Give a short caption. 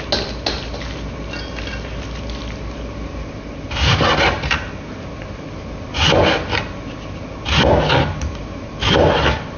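Gloved hands mixing and squishing seasoned raw beef strips in a stainless steel bowl, a dense wet rubbing sound. After a lull, a chef's knife slices through pale fruit onto a wooden cutting board.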